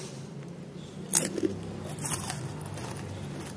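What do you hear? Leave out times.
Bites into a crisp, brittle snack.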